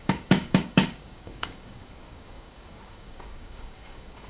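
Rubber mallet tapping the reverse gear down onto its shaft in a Nissan N12 manual gearbox: a quick run of about eight sharp taps, about four a second, then one more tap about a second later before it stops.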